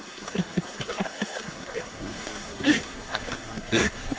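River water washing around a whitewater kayak as the paddler rocks it and works the paddle, with two short splashy bursts near the end. Brief bits of voices come and go underneath.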